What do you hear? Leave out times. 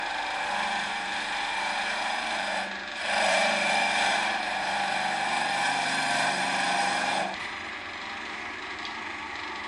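Wood lathe running.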